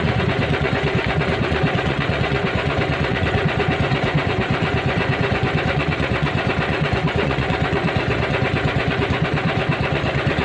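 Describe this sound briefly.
The engine of a small outrigger fishing boat (bangka) running steadily with a fast, even beat.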